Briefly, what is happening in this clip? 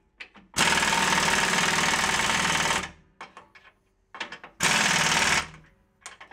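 Pneumatic impact wrench hammering the U-bolt nuts of a leaf spring tight to spec.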